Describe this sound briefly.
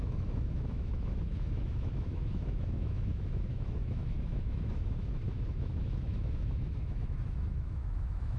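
Steady wind buffeting the microphone of a camera on a moving car, a loud low rumble with road and tyre noise under it.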